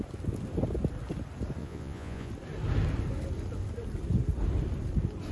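Wind rumbling on the microphone, with the faint, indistinct voices of a large crowd walking along a street.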